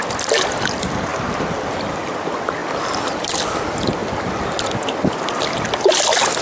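Small waves lapping and splashing against the hull of an inflatable packraft as it drifts, with a few short splashes and a louder spell of splashing near the end.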